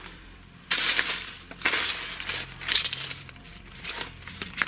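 Rustling and crinkling of old paper and cloth as a gloved hand digs through a pile of rags and papers. It starts suddenly about a second in and thins out into a few sharp rustles and small knocks near the end.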